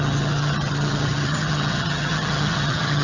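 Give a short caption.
Billy Goat 24" Outback brush cutter's 13 HP 388cc Honda single-cylinder engine running steadily as it mows tall grass.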